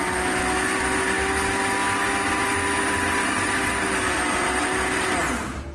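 Russell Hobbs Desire blender running steadily, blitzing a tahini sauce thinned with water. Near the end it is switched off, and the motor's pitch falls as it winds down and stops.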